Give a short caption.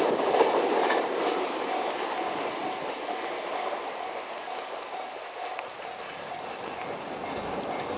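JR Kyushu 885 series electric train passing.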